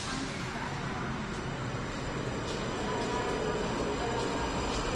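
Brussels metro train starting to pull away from the platform: a low rumble of motors and wheels that slowly grows louder, with a few light clicks.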